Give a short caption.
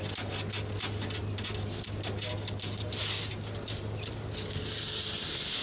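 A metal hand tool scraping and tapping against corrugated metal roof sheeting and the edge of a laid sheet, in many short irregular scrapes and clicks.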